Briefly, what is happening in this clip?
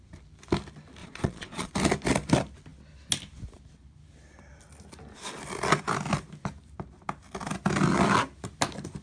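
Scissor blade pressed into the taped seam of a cardboard shipping box, ripping through the packing tape in a series of short tearing strokes.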